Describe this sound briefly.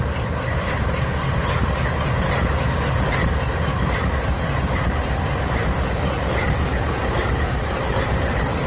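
Norfolk Southern GE AC44C6M diesel locomotive hauling a rock ballast train: engine running and wheels rolling on the rails, growing steadily louder as it draws near and passes.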